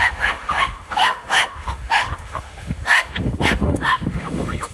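Small dog yapping rapidly and repeatedly, two or three short barks a second, over a low rumble.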